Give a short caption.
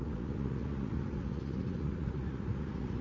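Steady low rumble of wind on the microphone over open river water.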